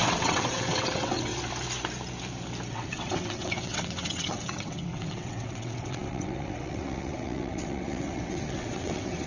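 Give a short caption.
Hydraulic excavator's diesel engine running steadily while its bucket scrapes through and scoops stone and brick rubble.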